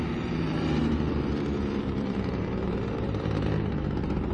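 Heavy diesel truck engine running with a steady, even engine note.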